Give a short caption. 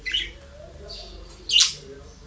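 Pet budgerigars giving short, sharp chirps: about ten separate calls at irregular intervals, a few clearly louder than the rest.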